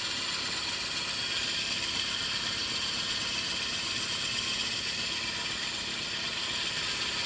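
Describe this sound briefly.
Sewing machine's bobbin winder running, a steady, even whir as it winds thread onto a bobbin.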